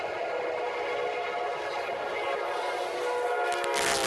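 Diesel locomotive's multi-chime air horn sounding one long, loud blast, distorted by an overloaded microphone; its pitch sags slightly near the end. A loud rushing burst cuts across it in the last second.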